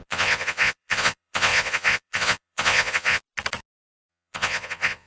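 Keyboard typing: quick runs of key clicks in short bursts, stopping a little before four seconds in, then a few scattered clicks near the end.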